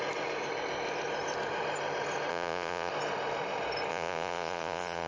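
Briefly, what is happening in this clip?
Radio-controlled scale model trucks running, with a steady high-pitched whine from their electric drive motors and gearboxes over a low hum.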